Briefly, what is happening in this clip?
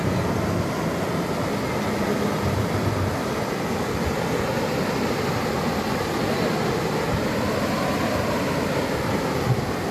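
Steady rushing of a small waterfall pouring over rock into a pool, an even noise with no breaks.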